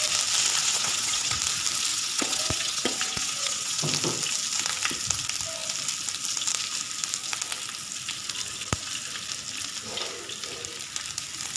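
Ginger paste, green chilies and garlic sizzling in hot oil in a metal wok, stirred with a metal spoon that scrapes and taps on the pan now and then. The sizzle slowly dies down.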